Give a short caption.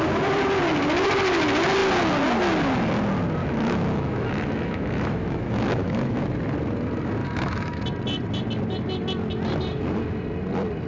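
Motorcycle engines of a large group ride running and revving as bikes pass and pull away, their pitch rising and falling with the throttle.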